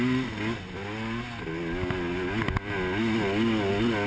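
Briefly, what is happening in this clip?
Honda TRX250R quad's two-stroke engine under way.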